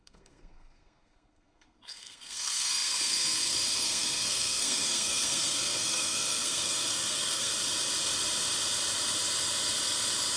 Sound effects > Objects / House appliances
Coffee Machine, cup rinse, boiler hum, steam wand purge
Coffee machine, steam wand purge, cup set on grill, Hot water running, boiler humming, cup empty down drain. Own recording Zoom H1n.
barista, brewing, cafe, coffee, espresso, maker